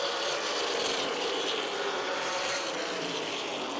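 Several super late model stock cars' V8 engines running at racing speed around a short oval, blended into one steady engine sound whose pitch drifts slightly as the cars go through the turns.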